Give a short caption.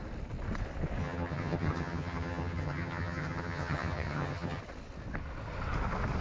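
Heavy wind buffeting the microphone of a mountain bike descending a dirt trail at speed, mixed with the tyres rolling over dirt and gravel.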